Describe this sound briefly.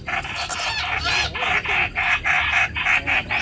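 A flock of birds calling from the trees.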